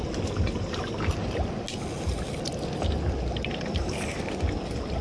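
An egg cracked once on the rim of a small frying pan, a single sharp tap about two seconds in, over a low, uneven rumble of wind and lapping water.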